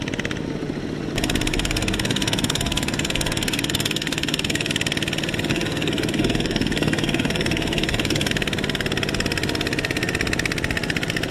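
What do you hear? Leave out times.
Single-cylinder diesel engines of Kubota RT120 power tillers running hard under load, pulling trailers of rice sacks through deep mud.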